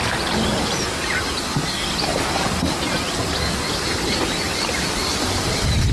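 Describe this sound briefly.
African bull elephant wallowing in a mud bank.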